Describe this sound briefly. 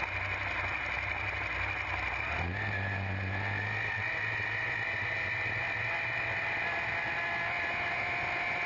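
Supercharged 1450 hp alcohol-burning engine of a V-drive drag boat running at speed.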